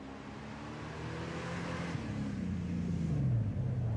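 Off-road Jeep's engine revving as it comes closer along a muddy track, growing louder; the pitch holds steady, then drops and climbs again twice with the throttle.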